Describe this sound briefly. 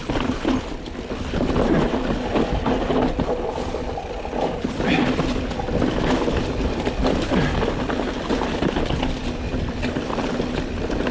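Mountain bike riding down a rough dirt trail: tyres rolling and crunching over dirt, roots and dry leaves, with the chain and frame rattling in quick knocks and a steady hum underneath.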